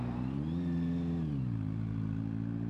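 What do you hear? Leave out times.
Large-displacement motorcycles revving and pulling away. The engine pitch climbs, drops back and climbs again as the riders shift up through the gears.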